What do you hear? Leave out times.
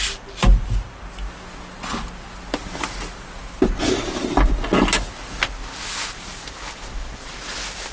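Handling sounds at a wooden table: a thin plastic sheet crinkling as it is peeled apart and laid over a wooden cutting board, with scattered knocks and clicks of the board and knife on the tabletop.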